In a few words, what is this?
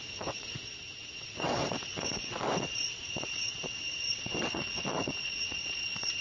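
rustling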